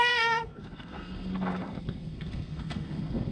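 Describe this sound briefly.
A man on an alpine coaster sled lets out four drawn-out, sliding whoops of excitement.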